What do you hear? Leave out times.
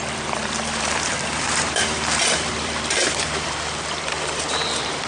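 Shallow river water trickling over stones.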